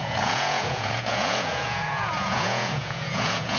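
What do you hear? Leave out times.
Monster truck engine revving up and down again and again in quick throttle blips as the truck drives across the dirt arena.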